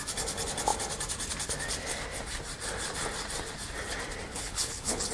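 Toothbrush bristles scrubbing brown sauce into the grooves of a tarnished copper CPU cooler cold plate. The strokes are faint, fast and regular, cleaning off the corrosion.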